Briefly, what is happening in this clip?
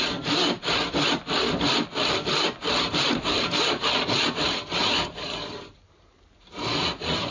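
Handsaw cutting through a block of wood.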